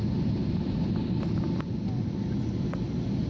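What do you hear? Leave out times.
Airliner cabin noise on the descent into landing: a steady low rumble of engines and airflow heard through the cabin, with a faint thin whine over it for a while.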